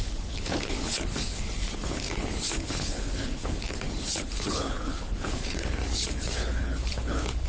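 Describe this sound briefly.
Hands and forearm rubbing and pressing on bare skin during a massage of the upper back, heard as irregular scratchy rustles and soft ticks, over a low steady hum.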